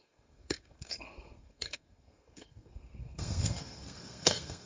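Machete chopping at thin branches and brush: a string of sharp blade strikes, then rustling of twigs and leaves with a few louder chops near the end.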